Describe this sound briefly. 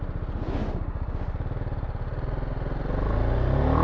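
BMW G310R's single-cylinder engine accelerating hard.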